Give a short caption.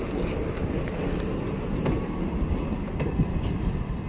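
A freight train's brake van (guard's van) rolling slowly past on the rails, with a steady rumble and its wheels clicking and knocking now and then. The train is being taken through at a slow, cautious speed over freshly repaired track.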